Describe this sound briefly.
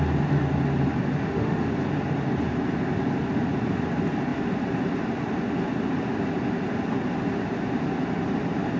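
CNC pipe-cutting machine running steadily as its torch head works its way around the pipe: a continuous mechanical hum and hiss with several steady tones.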